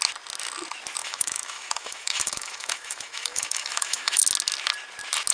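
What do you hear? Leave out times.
Hand screwdriver backing small self-tapping screws out of the plastic housing of a Makita DTD156 impact driver: faint scattered clicks, creaks and scrapes.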